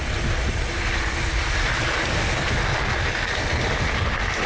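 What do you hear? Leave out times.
Riding noise on an action camera: wind rushing over the microphone with a heavy low rumble, mountain bike tyres rolling over a dirt trail, and scattered knocks and rattles from the bike over bumps.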